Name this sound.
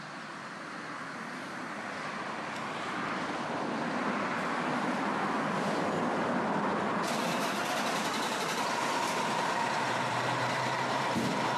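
fire engine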